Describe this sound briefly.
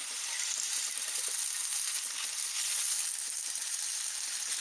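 Spinach cooking in olive oil in a frying pan, sizzling steadily as it wilts and is stirred, with a few sharp clicks of the utensil against the pan.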